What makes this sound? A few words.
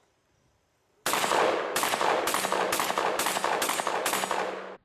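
shotgun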